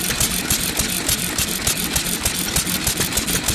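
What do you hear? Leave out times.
Syoki 3.5 hp single-cylinder kerosene stationary engine from about 1930, built by Takahashi Works, running steadily at low speed with an even, regular beat of firing strokes.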